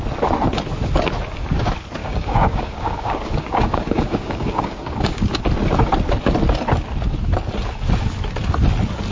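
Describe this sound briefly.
Mountain bike being ridden over rough, rocky trail: a continuous irregular clatter of tyres on dirt and stones, with the chain and frame rattling.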